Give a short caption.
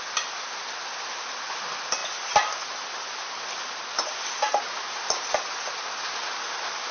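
Spinach-and-spice paste frying in oil in a stainless steel pan, a steady sizzle. About eight short knocks and clicks break through it as pieces of raw meat are dropped into the pan.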